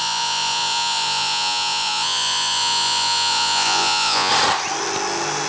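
Two cordless impact drivers, a Stanley FatMax and a Craftsman, driving long lag screws into a thick wooden beam. A steady high whine steps up slightly about two seconds in, a short burst of noise comes about four and a half seconds in, and a quieter, lower hum follows.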